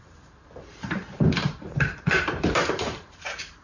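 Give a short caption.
Plastic knocks, clicks and rattles as the clear cyclone dust container of a Bosch BGS21X320 bagless vacuum cleaner is unlatched, lifted out, set down on the floor and its lid opened. The knocks come in separate clusters.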